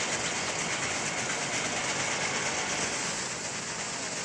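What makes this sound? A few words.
thresher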